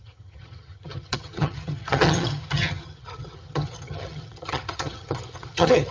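Harsh shouting and guttural cries from men in an old Japanese war film soundtrack, in several loud rough outbursts, with a barked "Tate!" (get up!) about five and a half seconds in.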